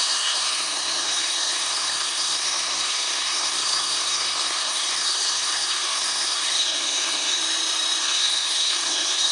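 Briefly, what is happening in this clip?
Doliz BA670 550 W impact drill boring a 25 mm spade bit into hardwood.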